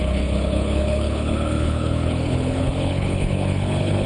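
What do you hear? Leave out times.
Hyosung Aquila GV650i's V-twin engine pulling the bike along a winding road.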